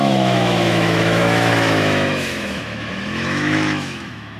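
Polaris RZR Turbo S side-by-side's turbocharged engine running hard, its note sinking as the machine passes and lets off. A short rev rises and falls near the end before the sound fades away.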